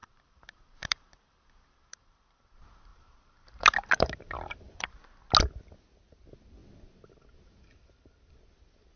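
Water splashing and sloshing against a waterproof-housed action camera as it breaks the lake surface and ducks back under, with low muffled gurgling. There is a cluster of sharp splashes about halfway through and one more strong splash a second or so later.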